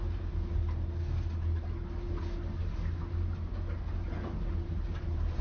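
Twin Honda F200 outboards running steadily with the boat underway, heard inside the cabin as a heavy low drone with a steady hum above it and water and hull noise.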